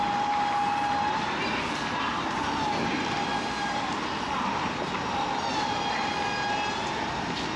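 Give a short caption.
Town-centre pedestrian street ambience.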